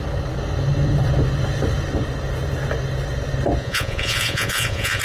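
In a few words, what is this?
pins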